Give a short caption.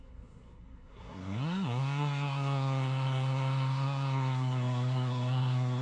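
Gas chainsaw cutting up felled oak limbs, revving and bogging as it cuts.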